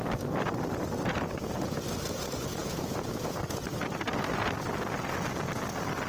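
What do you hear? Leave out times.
Wind buffeting the microphone of a camera carried on a moving vehicle, a loud, fluttering rush over the vehicle's steady running noise.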